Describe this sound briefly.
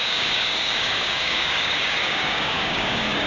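Racing lawnmower engines running loud and steady at close range, overloading the microphone into a harsh, distorted noise.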